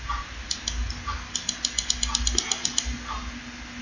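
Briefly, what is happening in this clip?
Computer mouse clicks, mostly in quick press-and-release pairs.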